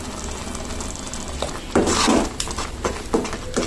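Spatula stirring thick, sticky gooseberry halwa in a nonstick pan as ghee is worked in. A few short scraping strokes, the loudest about two seconds in, over a faint low hum.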